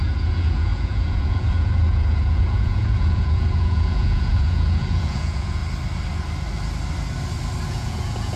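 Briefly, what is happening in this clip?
Freight train passing.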